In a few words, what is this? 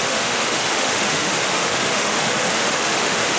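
waterfall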